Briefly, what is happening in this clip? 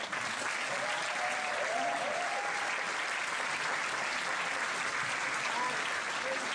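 Theatre audience applauding steadily and loudly during a curtain call.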